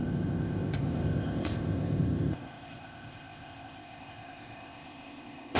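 Heavy armoured-vehicle engine running steadily, heard from on board. It stops abruptly about two and a half seconds in, leaving a quieter steady background. Near the end an M109 155 mm self-propelled howitzer fires one loud shot.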